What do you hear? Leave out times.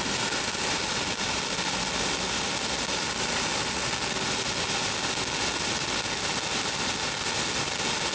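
Shiny Star SH3202 Straw Sparks handheld spark-stick fountain burning with a steady hiss of spraying sparks.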